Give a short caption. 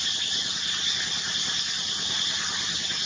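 Steady high-pitched insect chorus, even and unbroken.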